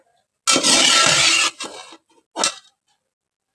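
A metal spoon scraping along a stainless steel bowl as it scoops boiled cauliflower florets, the bowl ringing faintly under it for about a second, followed by a fainter scrape and one short clink of metal on steel.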